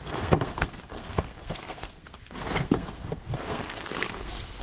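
Irregular rustling, snapping and footsteps as a person pushes along a narrow mangrove path through soft, sticky mud.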